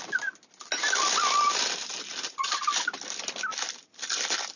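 Clear plastic piping bag rustling and crinkling in several bursts as thick Oreo churro dough is spooned into it, with light scrapes and taps of a metal spoon.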